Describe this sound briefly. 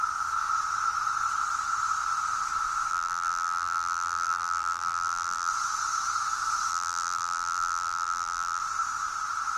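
Dense chorus of 17-year periodical cicadas: one steady, loud, unbroken droning whine.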